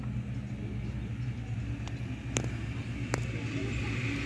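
Steady low rumble with a hum, like distant traffic or machinery, and two sharp clicks a little past halfway, under a second apart.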